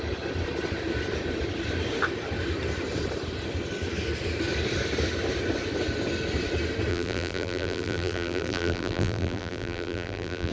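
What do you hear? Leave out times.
Freight train cars rolling past: a steady rumble of steel wheels on rail from tank cars and autoracks, with scattered sharp clicks and clanks.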